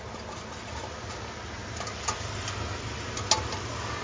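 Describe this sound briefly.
Long metal scraper blade knocking and scraping on the steel tray of a popcorn cart as fresh popcorn is spread out: irregular sharp metal clicks.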